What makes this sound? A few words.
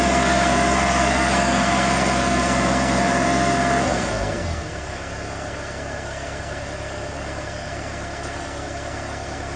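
crane engine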